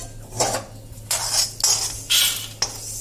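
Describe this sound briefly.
A perforated steel skimmer scrapes dry-roasted moong dal around a kadai and tips it onto a steel plate: metal scraping on metal.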